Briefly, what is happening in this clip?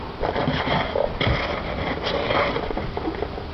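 A hand rummaging through foam packing peanuts in a styrofoam-lined shipping box.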